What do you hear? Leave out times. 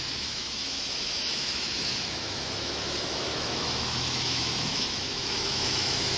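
Steady noise of road traffic passing.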